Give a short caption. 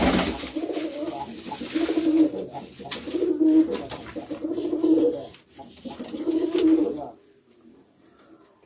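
Domestic pigeons cooing in a small brick loft: repeated low cooing phrases in several bouts with short pauses between.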